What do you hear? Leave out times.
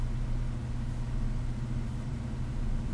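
Steady low hum of background room or equipment noise, even throughout.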